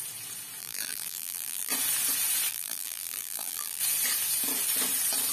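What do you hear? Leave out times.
Chopped onion sizzling in hot oil with cumin seeds in a kadhai, a steady hiss.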